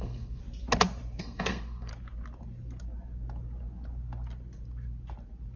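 Typing on a computer keyboard: irregular key clicks, with a louder cluster about half a second in, over a steady low hum.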